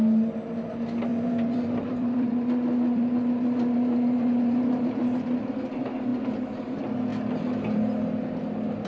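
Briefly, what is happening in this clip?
Case 115 C tractor's diesel engine running steadily, heard from inside the cab while it pulls and drives a manure spreader.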